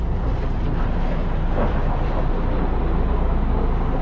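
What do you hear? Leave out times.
Coach engine running with a steady low rumble.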